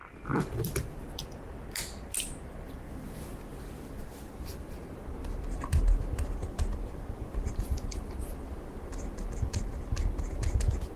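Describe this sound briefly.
Close-up desk handling sounds.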